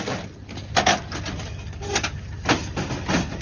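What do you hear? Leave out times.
Old steam boiler being walked across asphalt, rocked corner to corner.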